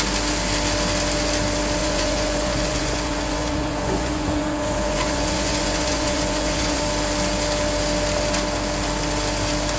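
Vacuum running through a wide corrugated suction hose as hay and dust are drawn off a wooden floor: a steady hum with an even rush of air over it. The hiss thins briefly around the middle.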